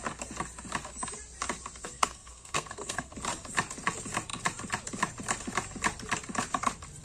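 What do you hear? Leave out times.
A screwdriver stirring hot detergent water in a plastic tub, its shaft clicking and tapping rapidly against the plastic sides while the soaking solution for loosening threadlocker is mixed.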